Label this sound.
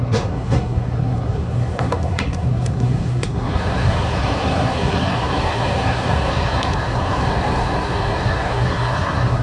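heat gun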